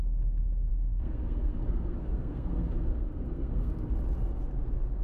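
Cabin noise of a Tata Tiago diesel hatchback on the move: a steady low rumble of engine and road. About one and a half seconds in, the noise turns fuller, with a steady hum added.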